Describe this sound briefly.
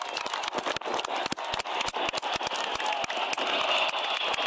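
The Red Arrows' formation of BAE Hawk jets passing overhead.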